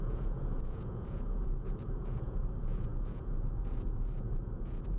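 Steady low rumble of a car's engine and tyres while driving, picked up by a dash cam inside the cabin.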